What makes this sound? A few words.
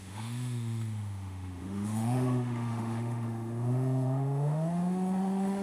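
rally car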